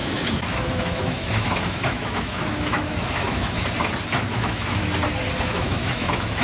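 Steady hiss and clatter of citrus packing-line machinery, with scattered sharp clicks and brief low hums recurring every couple of seconds.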